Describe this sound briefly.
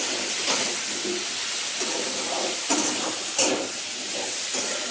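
Continuous sizzling hiss with many sharp crackles and pops, like food frying in hot oil.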